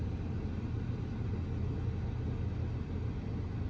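Steady low rumble of an idling car, heard from inside the cabin.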